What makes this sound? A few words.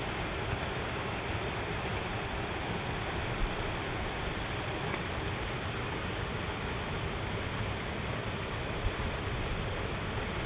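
stream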